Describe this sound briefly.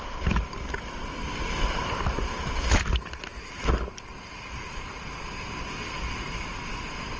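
Whitewater rapids rushing and splashing around a kayak, with water hitting the camera and wind buffeting its microphone.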